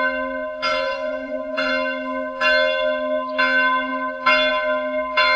hoscheid, church, bells
Outside the church of Hoscheid nearby the bell tower. The noon bells on a warm but windy summer day.
Hoscheid, Kirche, Glocken
Außerhalb der Kirche von Hoscheid nahe beim Glockenturm. Die Mittagsglocke an einem warmen aber windigen Sommertag.
Hoscheid, église, cloches
Dehors, à proximité du clocher de l’église de Hoscheid. Le carillon de midi, un soir d’été chaud mais venteux.
Project - Klangraum Our - topographic field recordings, sound objects and social ambiences